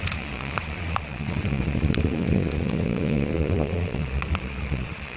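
Thunderstorm wind gusting hard through the trees and buffeting the microphone. A vehicle engine runs through the middle, rising slightly in pitch, and there are a few sharp ticks.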